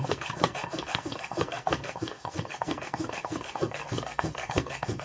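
Small plastic hand-pump pressure sprayer being pumped: the plunger is worked up and down in quick, even strokes, each a rubbing, rasping sound, to build up pressure in the tank before spraying.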